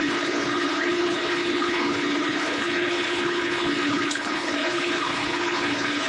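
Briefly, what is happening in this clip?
Fish cake production machine running: a steady motor hum and whine with a few faint clicks.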